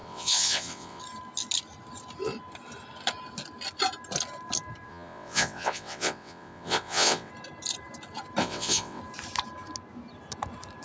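Irregular clicks, taps and rustles of a phone camera being handled and moved about, over a faint steady high tone.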